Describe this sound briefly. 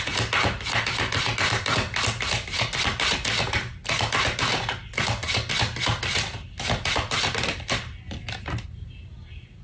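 A deck of tarot cards being shuffled by hand: two long runs of rapid papery card clicking.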